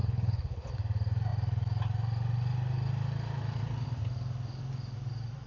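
A vehicle's engine running and then pulling away, its low rumble fading out near the end. Crickets chirp steadily throughout.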